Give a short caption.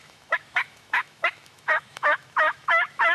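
Wild turkey yelping: a run of about thirteen short yelps.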